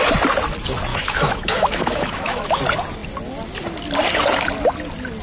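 Shallow river water splashing and sloshing around a person wading knee-deep, in several uneven bursts, the sharpest near the end.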